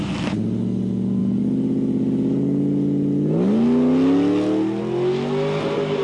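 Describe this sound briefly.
Ford F-150 SVT Lightning's V8 revving hard and held at high revs through a smoky burnout.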